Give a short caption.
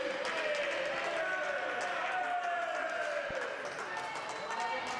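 Drawn-out shouting and cheering voices after a touch is scored in a foil bout, with light clicks scattered through.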